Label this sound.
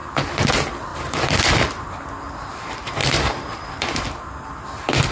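sack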